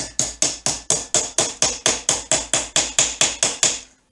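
Small 8-ounce brass hammer tapping on a copper pipe soft jaw cover fitted over a lathe chuck jaw, folding the copper tight over the jaw's corner. The strikes come fast and even, about five a second, and stop about four seconds in.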